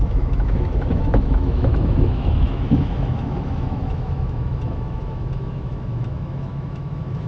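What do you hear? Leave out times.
Vehicle driving along a dirt and gravel road, heard from inside the cab.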